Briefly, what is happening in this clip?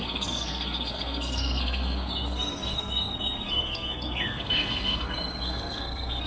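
Small caged songbirds singing continuously: overlapping high whistled phrases and fast trills mixed with many short chirps and twitters.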